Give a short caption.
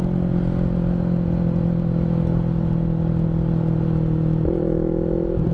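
Yamaha MT-25's parallel-twin engine running through an R9 H2 full-system aftermarket exhaust while the bike is ridden at town speed. The exhaust note is steady, sinking and climbing slowly with the throttle, with several brief jumps in pitch.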